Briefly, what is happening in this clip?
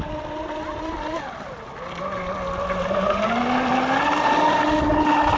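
RC offshore speedboat's brushed electric motor whining at speed.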